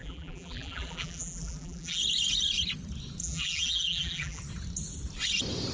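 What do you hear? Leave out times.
Songbirds chirping in short bursts over a low steady outdoor background.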